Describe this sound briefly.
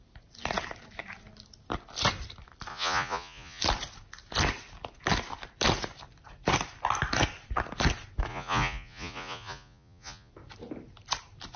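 Sticky slime being pressed, squeezed and stretched by hand, giving dense wet crackling and popping clicks.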